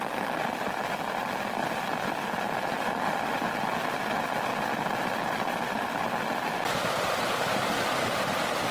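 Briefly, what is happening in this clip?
Steady rain falling on a nylon tent fly and the surrounding forest vegetation, a continuous hiss.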